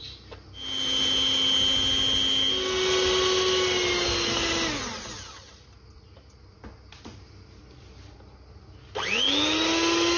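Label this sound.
hand mixer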